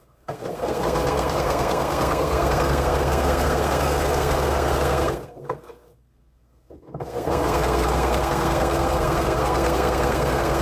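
Sewing machine stitching a seam through quilt fabric pieces, running steadily at speed in two runs of about five seconds each, stopping for about a second and a half between them.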